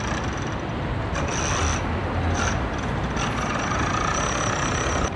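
City street traffic noise: a steady hum of passing vehicles, with a couple of brief hisses about one and a half and two and a half seconds in.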